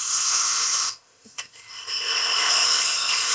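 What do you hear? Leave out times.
Gouge cutting into a spinning wooden bowl blank on a wood lathe, taking out the bulk of the inside: a steady noisy cut with shavings coming off.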